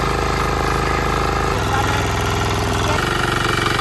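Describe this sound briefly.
Single-cylinder engine of a walk-behind power tiller started by hand.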